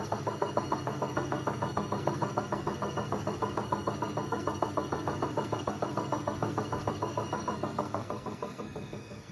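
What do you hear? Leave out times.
Haier 7.5 kg front-loading washing machine spinning its drum in the final spin of a wool cycle.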